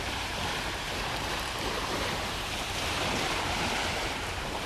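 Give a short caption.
Small waves washing onto a sandy beach, with steady wind noise on the microphone.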